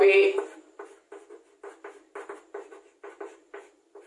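A man's voice briefly at the start, then faint short taps and scrapes of chalk writing on a blackboard, about fifteen quick separate strokes.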